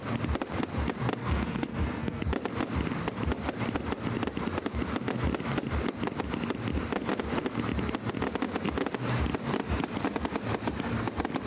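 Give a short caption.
Display fireworks fired in a rapid barrage: a dense, continuous string of bangs and crackles, with no pause.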